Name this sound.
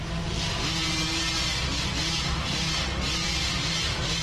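footsteps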